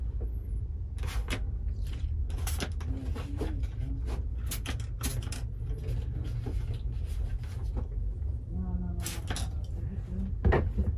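A steady low rumble with scattered clicks and knocks, the sharpest and loudest one about ten and a half seconds in.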